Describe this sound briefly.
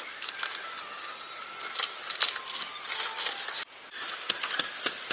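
Irregular knocks, taps and rustling from hands working bamboo poles and stiff fan-palm-leaf roofing and from digging in soil.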